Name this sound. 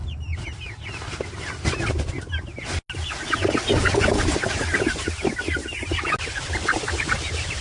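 chicken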